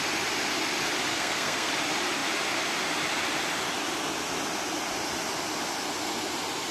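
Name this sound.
waterfall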